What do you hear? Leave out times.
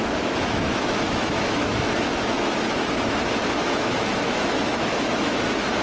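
Steady, even noise from a JR East E233-7000 series electric train standing at the platform, its air-conditioning and equipment fans running.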